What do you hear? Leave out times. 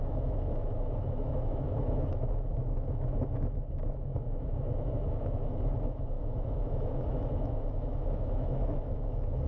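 Steady low rumble of an engineless soapbox kart rolling downhill on tarmac, picked up by a camera mounted on the kart so that the wheel and chassis vibration dominates.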